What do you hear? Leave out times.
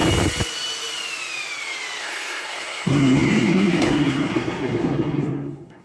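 Handheld electric power cutter spinning up with a rising whine.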